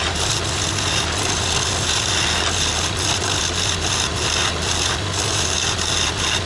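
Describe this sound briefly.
Wood lathe running with a steady motor hum while a skew chisel cuts the spinning wooden spindle, a continuous rough scraping and shaving of the wood with small irregular catches.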